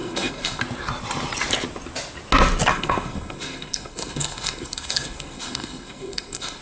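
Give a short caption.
A metal fork clinking and scraping against a plastic microwave-meal tray on a plate.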